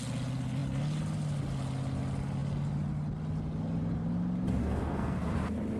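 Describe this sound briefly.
A yellow hot-rod coupe's exposed V8 pulls away, its engine note rising and shifting in pitch.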